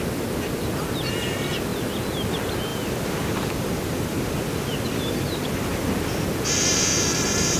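Trumpeter finch singing: a short buzzy note about one and a half seconds in, then a long buzzing note of about a second near the end, the loudest sound. Faint short bird chirps come in between.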